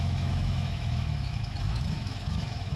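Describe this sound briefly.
Diesel dump truck engine running while its hydraulic hoist raises the loaded tipper bed to dump soil.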